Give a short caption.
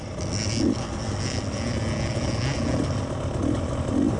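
KTM 300 EXC TPI two-stroke enduro bike engine running at low speed, the throttle blipped so its pitch repeatedly rises and falls, with other dirt bikes' engines running close by.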